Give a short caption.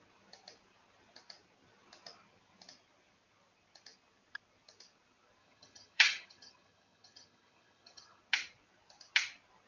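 Computer mouse clicking over near silence: a scatter of faint, separate clicks.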